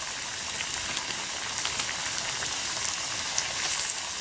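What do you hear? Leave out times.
Steelhead trout pieces deep-frying in hot oil in a skillet: a steady sizzle and bubbling, with scattered small pops and a couple of louder spits.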